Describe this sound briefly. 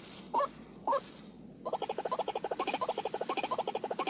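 White-breasted waterhen (ruak-ruak) calling.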